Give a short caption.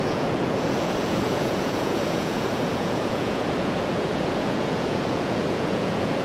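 Steady wash of sea surf breaking on a sandy beach, an even, unbroken rush.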